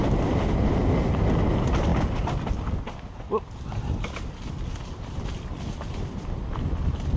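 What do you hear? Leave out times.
Wind buffeting a helmet-mounted camera's microphone and tyres rumbling over a dirt trail as a mountain bike descends at speed.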